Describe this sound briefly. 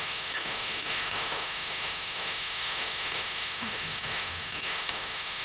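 Potatoes and green peas sizzling in spiced oil in a metal kadhai while a metal spatula stirs them.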